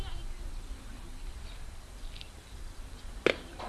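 Open-air baseball field ambience with faint distant voices, and a single sharp pop about three and a half seconds in: a pitch smacking into the catcher's mitt, taken for ball four.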